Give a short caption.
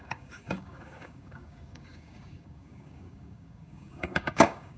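Plastic clicks from handling a Hoover HushTone upright vacuum, its motor off, as its bag compartment cover is unlatched and opened. Scattered single clicks come first.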